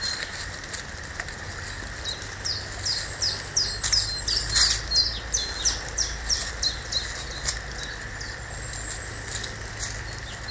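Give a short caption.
Songbirds singing in woodland.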